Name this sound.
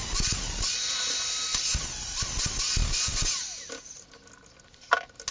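angle grinder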